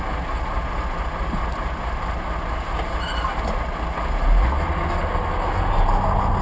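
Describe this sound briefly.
Chevrolet Omega's 3.8-litre V6 heard from inside the cabin while driving, with road rumble.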